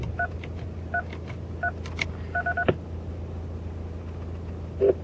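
Parrot CK3100 hands-free car kit beeping as its knob is turned and pressed to enter a phone number: single short beeps about every three-quarters of a second, then a quick run of beeps near two and a half seconds in. Two louder short sounds come just after four and a half seconds in, over a steady low hum.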